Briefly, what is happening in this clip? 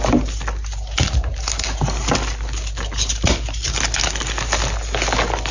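Blocks of dyed gym chalk crumbling and crunching in bare hands: a steady crackle of breaking chalk and powder, with frequent sharp snaps as pieces break off.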